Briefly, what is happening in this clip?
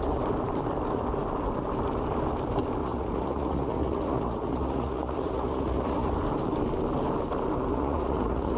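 Steady wind rushing over the microphone together with the rolling rumble and low hum of fat-bike tyres on a dirt fire road.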